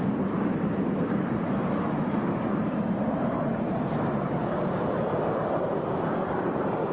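Jet engines of a formation of Canadair CT-114 Tutor jets in flight, a steady rumble of turbojet noise.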